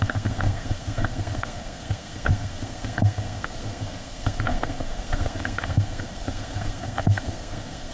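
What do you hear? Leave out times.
Fat bike riding over a snowy trail, heard from a bike-mounted camera.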